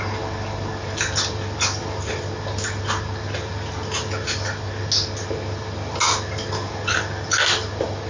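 A person eating with his fingers: soft chewing and mouth smacks with scattered short clicks, the two loudest a little past the middle, over a faint steady hum.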